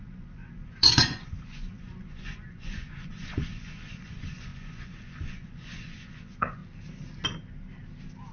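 A metal spoon clatters against a bowl about a second in, then a wooden spoon scrapes and stirs flour, egg and melted butter in a plastic mixing bowl, with two sharp knocks near the end.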